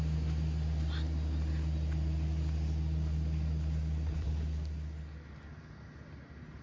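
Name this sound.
vehicle engine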